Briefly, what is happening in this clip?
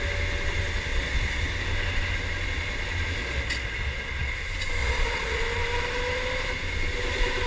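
Electric go-kart's motor whining as it laps.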